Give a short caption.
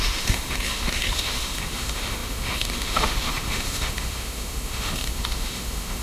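Steady wind rumble on a body-worn action-camera microphone. A few sharp clicks and knocks from handling a baitcasting rod and reel stand out.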